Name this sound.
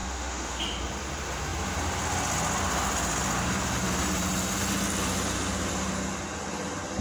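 vehicle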